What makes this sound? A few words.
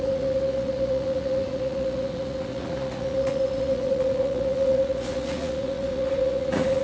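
subway train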